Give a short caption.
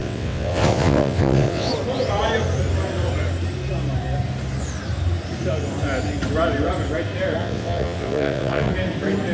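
Electric 1/10-scale RC GT cars racing on an indoor carpet track: faint motor whines sweeping up and down as they accelerate and brake, over a steady background of people talking.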